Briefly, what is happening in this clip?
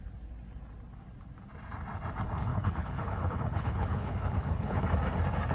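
Heavy truck engines running on a steep climb.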